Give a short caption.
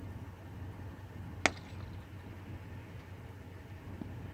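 Steady low outdoor rumble.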